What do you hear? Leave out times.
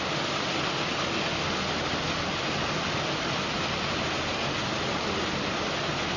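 Water pouring and splashing steadily into a pool, like a small waterfall.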